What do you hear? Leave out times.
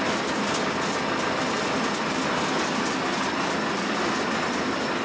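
Steady mechanical running noise with a couple of brief knocks.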